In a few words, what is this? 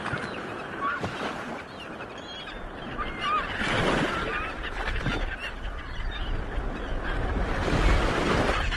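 gull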